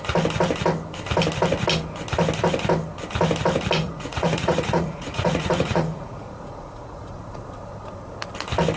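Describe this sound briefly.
Electric flopping-fish cat toy running.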